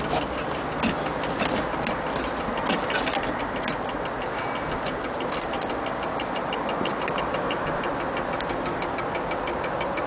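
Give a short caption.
German HAS (Hamburg American Clock Company) pendulum mantel clock ticking steadily, with occasional louder knocks and clicks on top.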